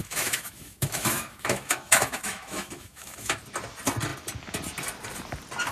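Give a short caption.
Camping gear being handled on a tent's groundsheet: nylon fabric and a backpack rustling and shifting, with scattered light knocks and clicks as items, including a wooden board, are set down.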